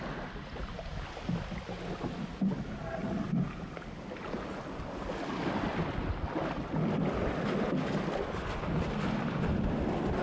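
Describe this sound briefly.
Wind on the microphone and water splashing and lapping around a small wooden boat as it comes in to the shore, with a few light knocks.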